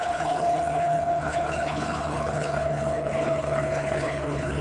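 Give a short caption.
A 1941 Chevrolet G7113 truck's straight-six petrol engine running on the road, heard from inside the cab, with road noise. A strong high whine runs over it and slowly drops in pitch.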